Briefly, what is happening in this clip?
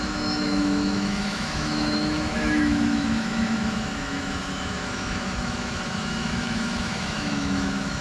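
Several small electric radio-controlled model airplanes flying overhead, their motors and propellers making overlapping drones that slowly rise and fall in pitch as the planes circle.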